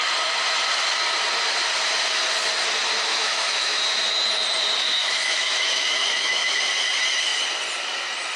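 Rake of passenger coaches rolling along a station platform at low speed, a steady rumble of wheels on rail with thin high-pitched ringing tones from the wheels. It fades a little about seven and a half seconds in.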